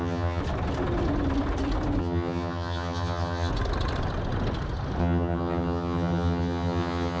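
International Harvester TD24 crawler's 1091-cubic-inch diesel engine running steadily as the machine drives along. The engine note sags a little about half a second in and comes back up.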